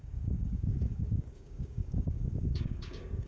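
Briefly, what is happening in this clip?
Wind buffeting a body-worn camera's microphone on an open pier, mixed with knocks and rustles from handling.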